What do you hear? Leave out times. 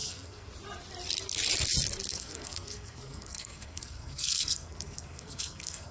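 Dry leaves crackling as they are crushed in a hand, in several short bouts of crunching.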